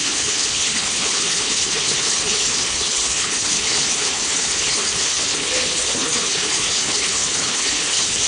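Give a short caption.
Waterfall pouring into a cave mouth: a steady, even rush of falling water.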